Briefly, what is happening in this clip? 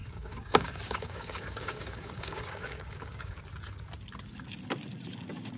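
Live crabs moving in shallow water in a plastic basin: splashing, with a few sharp knocks of shells and claws against the plastic.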